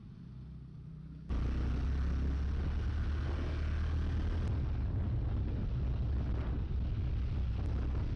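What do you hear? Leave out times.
Motorcycle engines running on the road, a steady rumble with the engine note rising and falling several times.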